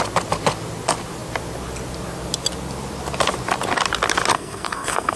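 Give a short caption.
Foil pouch of a ready-made trail meal crinkling and rustling as it is handled.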